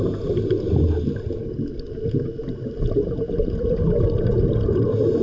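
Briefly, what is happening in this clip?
Underwater sound of a scuba diver's breathing.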